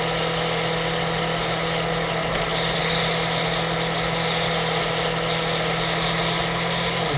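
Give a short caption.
Suzuki GSX-R750 K5's inline-four engine running at a steady highway cruise, with wind rush.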